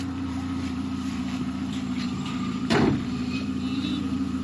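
Pickup truck engine idling steadily; about three seconds in, the driver's door is slammed shut with a single loud bang.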